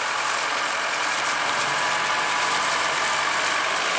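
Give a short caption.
Case 4T-390 four-cylinder turbo diesel engine of a Case 580 Super K backhoe running as the machine drives around.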